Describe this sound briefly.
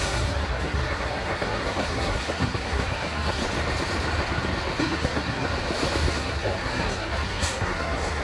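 Tezgam Express passenger train running at speed, heard from a coach window: a steady rumble with the clickety-clack of wheels over rail joints and occasional sharp clacks.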